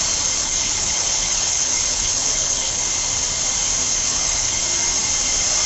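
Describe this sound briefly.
A loud, steady hiss with a faint whine in it, starting suddenly and running on without a break.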